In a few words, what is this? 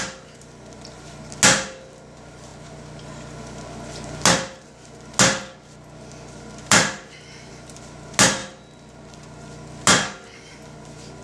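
blacksmith hammer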